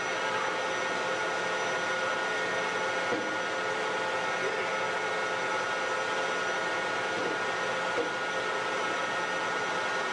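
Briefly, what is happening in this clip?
Steady drone of running machinery, a constant hiss with several fixed whining tones, with a few faint knocks.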